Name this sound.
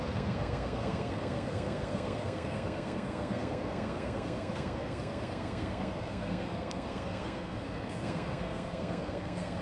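freight train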